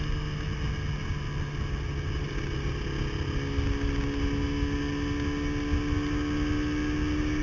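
Motorcycle engine running steadily at cruising speed, with wind rushing over the microphone. The engine note dips slightly about three and a half seconds in.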